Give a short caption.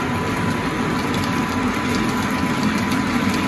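Steady hum and hiss from a standing Roco H0 class 139 electric locomotive model's sound decoder, playing its stationary-locomotive sounds with a constant high tone.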